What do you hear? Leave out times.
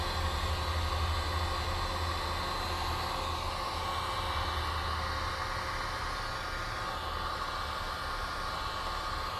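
Heat gun running, a steady rush of blowing air that carries on without a break.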